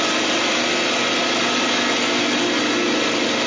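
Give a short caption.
Vutek grand-format UV-curable printer running: a steady mechanical drone with a low hum and a few constant tones, unchanging in level.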